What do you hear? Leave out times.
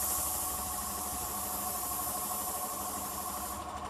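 Spray gun on a hose hissing in bursts as its trigger is pulled and released.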